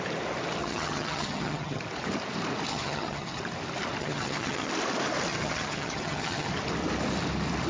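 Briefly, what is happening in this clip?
High-speed passenger ferry running past at speed: a steady rush of water from its bow wave and wake.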